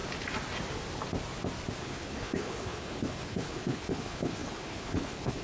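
Water dripping from icicles: about a dozen single drops falling at irregular intervals, over a faint hiss.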